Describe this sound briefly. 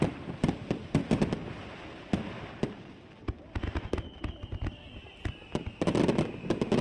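Fireworks display: a dense, continuous barrage of aerial shell bursts, bang after bang with crackling between.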